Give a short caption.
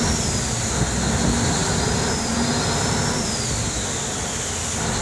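Bangkok canal taxi boat under way at speed: its engine running hard under a dense rush of water spray and wash along the hull, with a thin high whine that slowly drifts down in pitch.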